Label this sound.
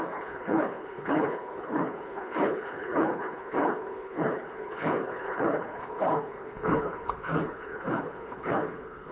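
model steam locomotive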